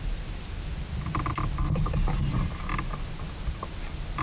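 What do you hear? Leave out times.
Creaks and a few sharp clicks from a Delta 12.10 kayak and its paddle while paddling on calm water, over a low rumble.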